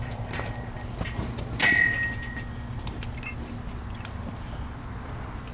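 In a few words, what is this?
metal clang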